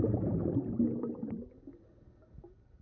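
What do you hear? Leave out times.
Scuba diver breathing through a regulator underwater.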